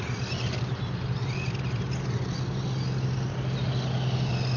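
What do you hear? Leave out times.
Electric motor of a Thunder Tiger Jackal 1/10-scale 4WD RC desert buggy whining up and down in pitch as the buggy speeds up and slows on a dirt track, over a steady low hum.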